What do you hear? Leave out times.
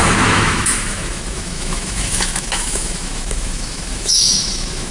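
Old wooden wardrobe door being opened and handled.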